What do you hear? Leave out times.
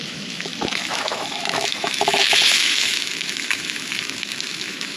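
Wood campfire crackling with scattered sharp pops, and steak sizzling over it.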